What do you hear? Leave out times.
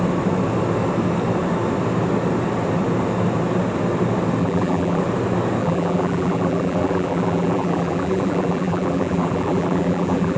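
Hankyu Kyoto Line electric commuter train at the station platform, a steady rumble and hum that holds evenly throughout.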